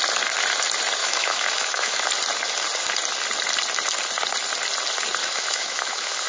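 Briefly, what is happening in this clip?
Flour-coated chicken pieces deep-frying in hot oil: a steady crackling sizzle.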